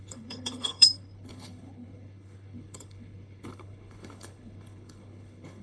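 Hard objects clinking, with a bright ringing like metal or glass: a quick run of clinks about half a second in, the last of them the loudest, then a few lighter scattered knocks.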